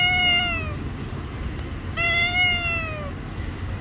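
Cat meowing twice: a long meow already under way trails off falling about a second in, then a second, shorter meow about two seconds in also falls away at its end.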